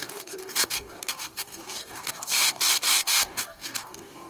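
Corrugated cardboard pieces rubbing and scraping against each other as they are handled and fitted together by hand, with a sharp click a little past two seconds in and then three quick scraping strokes. The sound cuts off abruptly near the end.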